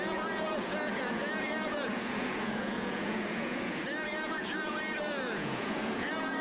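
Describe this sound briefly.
A pack of dirt-track midget race cars racing at full throttle around a dirt oval. The engines rise and fall in pitch in repeated waves as the cars pass through the turns.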